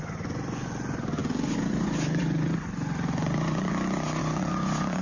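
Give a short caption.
Trials motorcycle's single-cylinder engine running and revving under throttle as the bike picks its way up a section, the engine note rising and falling.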